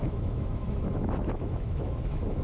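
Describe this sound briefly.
Steady wind noise on the microphone of a camera riding along on a road bike, mixed with tyre noise on asphalt.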